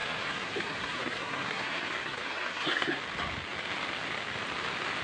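Heavy rain pouring down steadily in a loud, even hiss. A brief voice cuts in about three seconds in, followed by a low thud.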